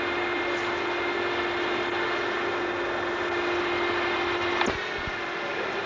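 Steady machine hum with hiss, over which a steady tone runs and then cuts off with a click about four and a half seconds in.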